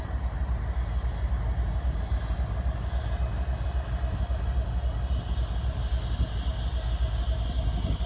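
CSX double-stack intermodal freight train passing, with a diesel locomotive running mid-train among the container cars: a steady, even rumble of engine and rolling wheels on the rails, with a thin steady tone running through it.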